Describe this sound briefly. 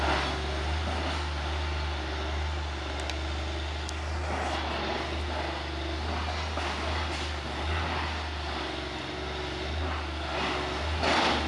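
Caterpillar hydraulic excavator's diesel engine running steadily under load as it tears down a wooden house, with repeated crashes and clatters of corrugated metal sheeting and timber.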